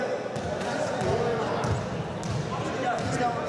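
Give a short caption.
Basketball bouncing on a wooden gym floor, with players' voices calling out, all echoing in a large gymnasium.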